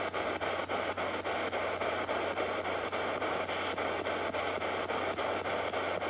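SBox spirit box radio sweeping through the band: a steady rush of radio static chopped by a click about five times a second as it jumps from station to station.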